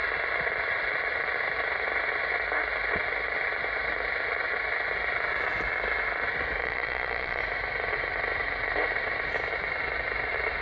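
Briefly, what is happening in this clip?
Radio transceiver's speaker giving a steady hiss of static on an empty channel, with no station answering the call.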